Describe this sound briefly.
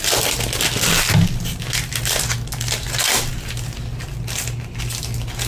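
Foil trading-card pack wrappers crinkling and tearing as packs are opened by hand, in about five short, sharp rustles over a steady low hum.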